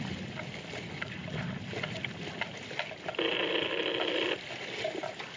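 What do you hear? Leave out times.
Water buffalo grazing in shallow water, with small clicks and crackles from grass being torn and chewed.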